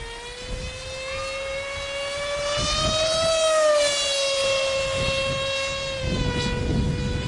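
The electric motor and pusher propeller of a Multiplex FunJet RC jet whine as it flies past. The pitch rises a little to its loudest about three and a half seconds in, then drops as it moves away. A low, gusty rumble runs underneath and grows stronger near the end.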